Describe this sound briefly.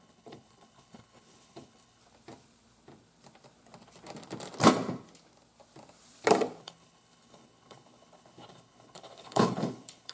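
Wire stripper working on headlight wires: several light clicks.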